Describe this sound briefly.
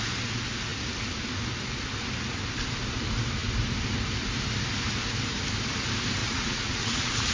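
Ocean surf breaking and washing over a reef.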